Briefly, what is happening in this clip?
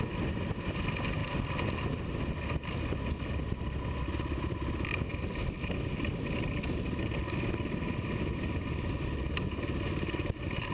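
Kawasaki KLR dual-sport motorcycle's single-cylinder four-stroke engine running steadily at cruising speed, heard close up from a camera mounted on the bike, with wind noise and the rumble of tyres on a gravel road.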